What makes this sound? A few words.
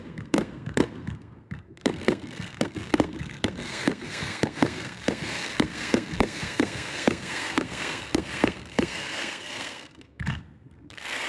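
firework cake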